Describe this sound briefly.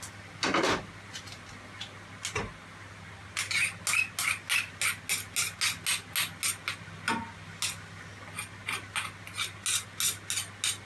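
A kitchen utensil tapping and scraping against a frying pan and a dish.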